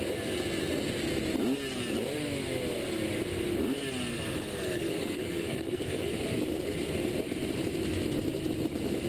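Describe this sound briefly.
A pack of vintage twinshock motocross motorcycles idling and revving together. Throttles are blipped again and again, so rising and falling revs overlap all the time.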